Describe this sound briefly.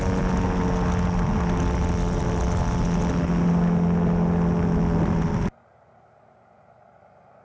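Yamaha Phazer snowmobile engine turning a propeller through a reduction gearbox, heard from the cockpit in flight: a loud, steady drone with a strong low hum.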